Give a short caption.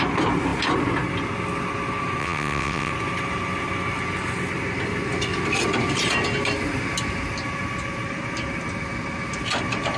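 Green John Deere tractor's diesel engine idling steadily.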